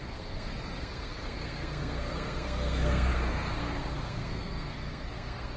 ZhongShan N.Rd.Taipei - Walking in the street
Walking in the street, Traffic Sound, Through a variety of different shops, Binaural recordings, Zoom H4n+ Soundman OKM II
Taipei City, Taiwan, February 2014